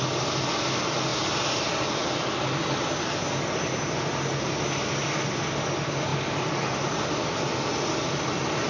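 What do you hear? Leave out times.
A multi-engine modified pulling tractor runs steadily during its engine start-up sequence, with a steady low drone and a thin, steady high-pitched whine over it.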